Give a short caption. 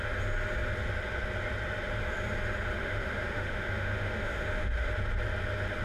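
Caterpillar 140M Series 2 motor grader's diesel engine running steadily, heard from inside the cab, with a few brief knocks and thumps from the machine as it works.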